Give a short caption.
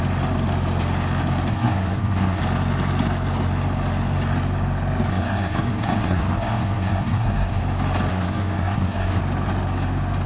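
Sonalika DI 32 RX tractor's diesel engine running steadily at a constant pace while it drives a rotavator tilling the soil, a continuous low drone with a busy clatter above it.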